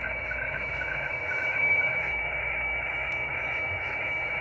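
HF radio weather-fax signal from the Boston marine fax station, played through a shortwave receiver: a steady high tone over static hiss, with a fainter lower tone beating regularly through the first couple of seconds. The pitch of these tones carries the shading of the weather chart being decoded.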